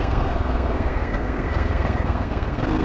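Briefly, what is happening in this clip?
Motorcycle running on the move, with heavy wind buffeting on the microphone.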